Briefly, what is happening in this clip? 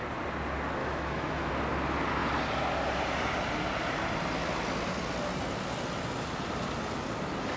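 ČKD Tatra tram passing close by.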